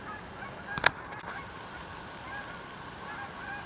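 Many short calls from a flock of birds in the distance, overlapping steadily, with one sharp click about half a second in.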